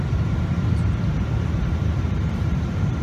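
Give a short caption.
Airliner cabin noise heard from a window seat on final approach: a steady low rumble of engines and airflow, with a faint steady high whine over it.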